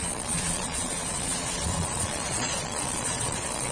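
Water boiling hard in a cooking pot with chopped melinjo skins in it: a steady, even bubbling, with a light knock about two seconds in.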